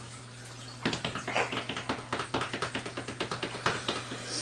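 Paper towel rustling and crinkling as it is wiped over a face and crumpled in the hands: a dense run of quick crackles starting about a second in. A steady low electrical hum runs underneath.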